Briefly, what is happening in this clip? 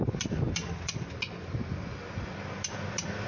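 Knife being driven through a seer fish on a wooden chopping block by striking the back of the blade.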